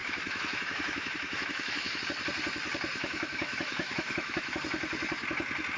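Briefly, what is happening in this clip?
Diesel engine running steadily while it drives, by belts, a large circular saw blade ripping a waru log lengthwise.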